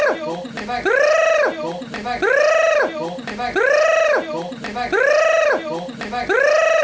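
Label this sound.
human growl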